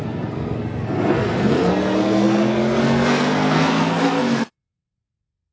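Drag race car engine running, then accelerating hard from about half a second in, its pitch climbing steadily; the sound cuts off suddenly near the end.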